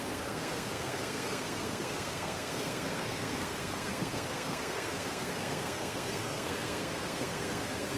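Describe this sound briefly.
A small rocky forest stream running, a steady even rush of water.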